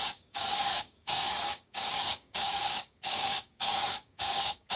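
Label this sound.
spray can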